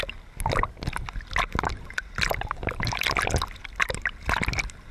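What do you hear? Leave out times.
Sea water splashing and sloshing against a handheld camera as it dips in and out of the surface with a swimming snorkeler: a dense, irregular run of short splashes.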